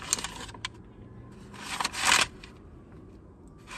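Paper sandwich wrapper crinkling and rustling in the hands as a chicken sandwich is pulled out of it, in uneven crackly bursts with the loudest about two seconds in.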